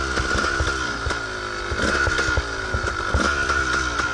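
Kawasaki KDX220 dirt bike's two-stroke single-cylinder engine, revved in short throttle blips six or seven times, each rise falling straight back down.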